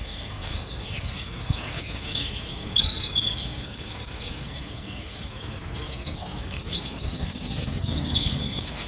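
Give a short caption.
Songbirds singing in spring woodland.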